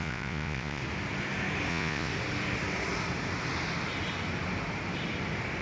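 Triumph Street Twin's 900 cc parallel-twin engine idling steadily through its aftermarket exhaust.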